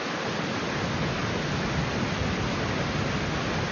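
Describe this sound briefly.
Steady rushing of water pouring over a low weir and tumbling down a rocky channel.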